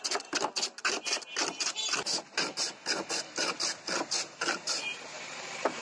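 A block of ice pushed back and forth over a blade set in a wooden board, shaving ice: quick, even scraping strokes, about three a second, that stop about five seconds in.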